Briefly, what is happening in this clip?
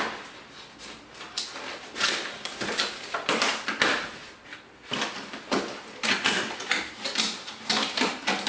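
A cardboard box being opened and unpacked: packaging rustling and crackling in quick irregular bursts, with scrapes and knocks as the contents are handled and lifted out.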